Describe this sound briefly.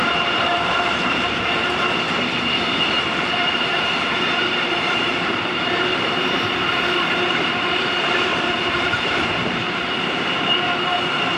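DB class 218 diesel-hydraulic locomotive approaching and passing with its engine running hard.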